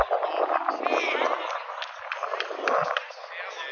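Distant shouting from footballers and spectators across an outdoor pitch, a few voices calling out at once with short gaps, with no close voice.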